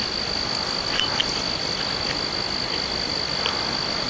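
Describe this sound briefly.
A steady, high-pitched chorus of crickets, with a few short sharp snaps.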